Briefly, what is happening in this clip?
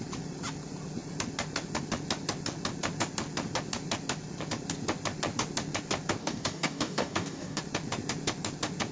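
Knife blade drawn repeatedly along a peeled fresh bamboo shoot, shredding it into thin strips.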